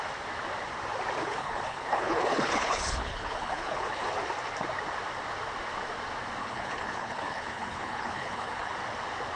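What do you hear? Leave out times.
Small river flowing steadily.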